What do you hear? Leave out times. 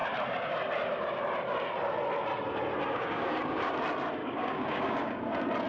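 A MiG-17F jet fighter's Klimov VK-1F turbojet, heard as a steady, continuous roar as the jet flies past, its pitch sinking slowly.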